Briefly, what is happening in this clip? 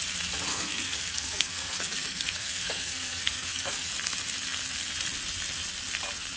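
Thin slices of meat sizzling in oil on a hot ridged grill plate: a steady frying hiss with scattered small pops.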